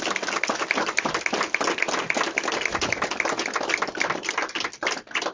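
Audience applauding: many people clapping by hand, thinning out and dying away near the end.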